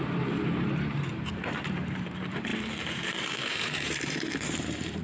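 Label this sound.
insulation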